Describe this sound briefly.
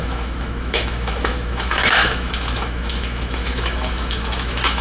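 A cardboard trading-card box being opened by hand and its cellophane-wrapped card pack handled: scattered light taps and plastic crinkles.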